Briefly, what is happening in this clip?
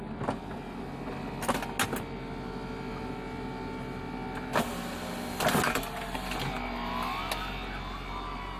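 2001 Mercedes-Benz SL500's power retractable hardtop operating: the side windows drop and an electric-hydraulic whine runs, broken by a series of sharp clunks from the roof and deck-lid latches, with a short beep early on. The engine idles steadily underneath.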